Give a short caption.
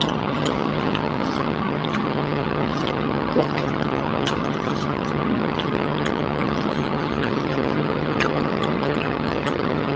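Eating by hand, close to a clip-on microphone: fingers squishing rice and chicken curry together on a plate, chewing and mouth smacks, heard as scattered small clicks over a steady hiss.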